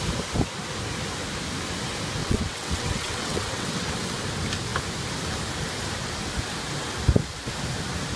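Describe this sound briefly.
Heavy wind-driven rain pouring down in a steady hiss.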